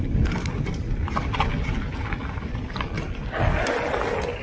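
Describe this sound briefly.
E-mountain bike rolling down a gravel track: a steady low rumble of tyres and wind, with rattling and clicking from stones and the bike's parts.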